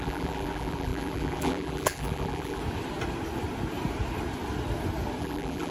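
A sharp metallic crack with a short ring about one and a half seconds in, an aluminium bat hitting a pitched ball, with a fainter click just before it and another near the end, over a steady low rumble.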